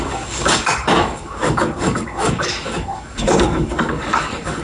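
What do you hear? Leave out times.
Clicks and knocks of the Shapeoko XXL CNC router's aluminium frame rails and hardware being handled and fastened during assembly.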